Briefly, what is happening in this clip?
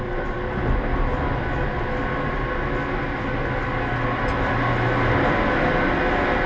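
Gondola lift terminal machinery running as the cabin moves through the station: a steady whir and rumble with several steady whining tones.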